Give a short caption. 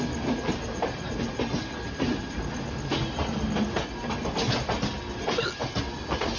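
Express passenger train's coaches running past close by on the next track, steel wheels clattering over rail joints in a fast, continuous clickety-clack.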